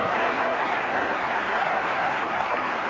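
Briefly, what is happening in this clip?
Football stadium crowd: a steady wash of clapping and cheering from the stands.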